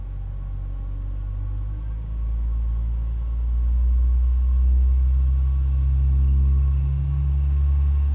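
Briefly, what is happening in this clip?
TER diesel multiple-unit train idling with a steady low engine hum.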